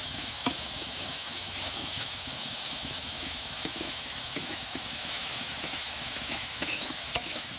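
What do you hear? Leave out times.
Onions, tomatoes and masala sizzling as they fry in a kadai, with a steel spatula scraping and clicking against the pan as it stirs.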